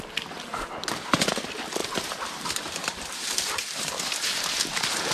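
Footsteps crunching and swishing through dry prairie grass and brittle brush, dry stems rustling and crackling with each step. The rustle grows louder in the second half as the walker pushes into thicker brush.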